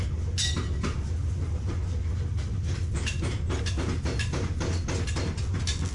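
Steady low hum of an arc-welding machine, with a couple of metal knocks about half a second in. The dense crackle of a stick-welding arc follows from about halfway, as the steel frame is welded to the wheelbarrow tray.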